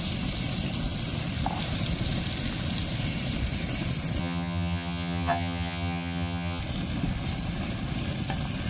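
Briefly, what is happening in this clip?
Pork belly slices sizzling steadily in a frying pan over a gas burner, with a few light clicks from metal tongs turning the meat.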